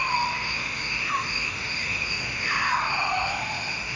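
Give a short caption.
Steady high chirping of night insects throughout.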